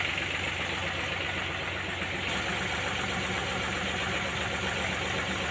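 A lorry's engine idling steadily, with an even low throb.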